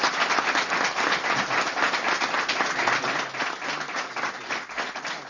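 Room of people applauding, many hands clapping together. Loud at first, then dying away over the last two seconds or so.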